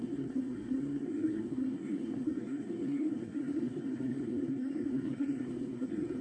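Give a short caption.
Static noise run through a '500x' effect, heard as one loud, unbroken low drone with a steady hiss above it.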